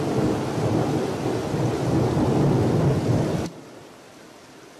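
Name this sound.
thunder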